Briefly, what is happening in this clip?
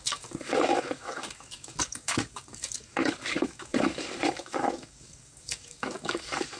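Irregular handling sounds: sharp clicks and light knocks with short stretches of rustling, coming in clusters with quiet gaps between.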